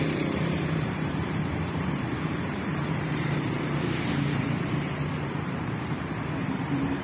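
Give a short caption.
City road traffic: a steady hum of car engines and tyres.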